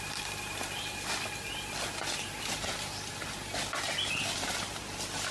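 Footsteps crunching and rustling through leaf litter and undergrowth, with irregular sharp snaps and cracks, as a person walks off through the forest. A bird gives several short upward chirps in the background, and a thin steady high tone fades out about one and a half seconds in.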